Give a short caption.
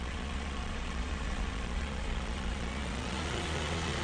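Iseki GEAS 29 tractor's diesel engine running steadily.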